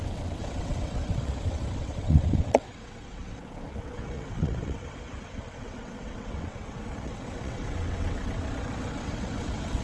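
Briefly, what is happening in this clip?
Hyundai estate car's engine idling steadily, heard from beside the car.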